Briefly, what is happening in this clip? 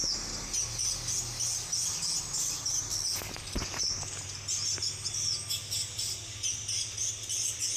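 Insects chirping in a high, rapidly pulsing trill that keeps going.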